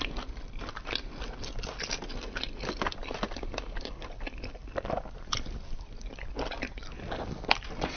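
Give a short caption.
Close-miked chewing and crunching of cooked cat's eye sea snails, with many sharp clicks throughout as the shells are handled and the meat is bitten.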